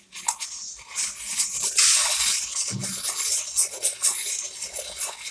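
Irregular scratchy, crackling rubbing of plastic as fingers twist the agitator of a homemade miniature washing machine by hand, imitating the machine's load-weighing step before it fills.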